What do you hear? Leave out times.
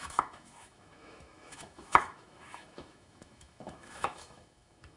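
Chef's knife cutting through a raw potato and knocking on a wooden cutting board.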